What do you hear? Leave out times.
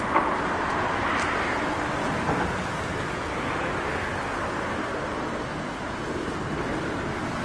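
Steady outdoor background noise of road traffic, swelling now and then, with a few sharp small clicks.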